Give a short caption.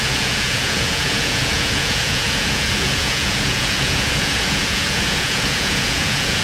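Interior of a moving Sydney K-set double-deck electric train: a steady rumble of wheels on track.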